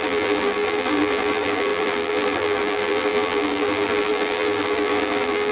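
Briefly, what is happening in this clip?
Wood lathe motor running with a steady hum while a small spinning piece of wood is sanded by hand with a strip of sandpaper.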